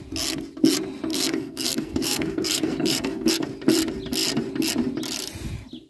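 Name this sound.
ratchet wrench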